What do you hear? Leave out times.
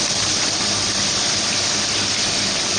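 Thin water jet hissing steadily from a pinhole leak in a garden hose and spattering on the ground and on a young macaque's hands.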